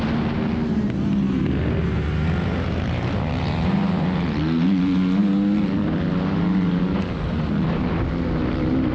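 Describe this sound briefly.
Honda CRF250R motocross bike's single-cylinder four-stroke engine at race pace.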